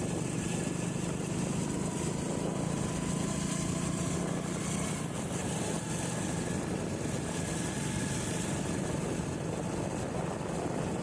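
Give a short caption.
Small engine of the vehicle carrying the camera, most likely a motorcycle, running steadily at cruising speed.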